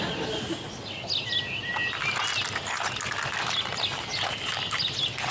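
Birds chirping and whistling over quiet outdoor ambience. From about two seconds in there is a run of soft clicks and rustles.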